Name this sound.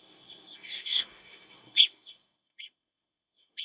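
songbird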